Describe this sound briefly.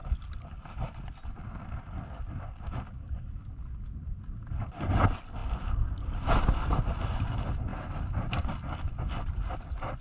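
Wind buffeting the microphone, a steady low rumble.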